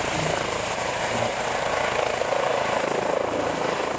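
Eurocopter EC135 air-ambulance helicopter lifting off and climbing away: steady rotor and turbine noise with a thin, high, steady whine over it.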